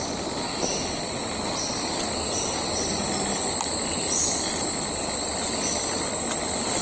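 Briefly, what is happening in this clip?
Rainforest insect chorus.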